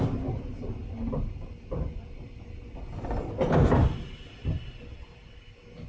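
Cabin of a 103 series 1500 electric train standing at a station: a steady hum from the car's equipment, with irregular knocks and thumps, the loudest about three and a half seconds in.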